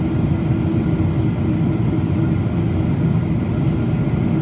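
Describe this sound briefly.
Steady cabin noise inside a Boeing 777-200 in flight: the drone of its turbofan engines and rushing airflow, with faint steady tones running through it.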